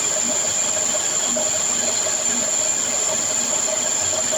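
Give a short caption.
Steady drone of gold-processing plant machinery: an even hiss with a low hum and a constant high-pitched whine, unchanging throughout.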